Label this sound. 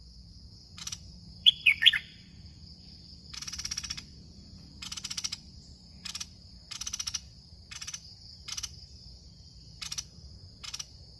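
bulbul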